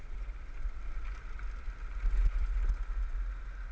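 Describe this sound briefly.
Wind buffeting the microphone of a land yacht sailing fast over hard beach sand, rumbling in surges, over a steady higher hum of the rolling wheels, with scattered clicks and rattles.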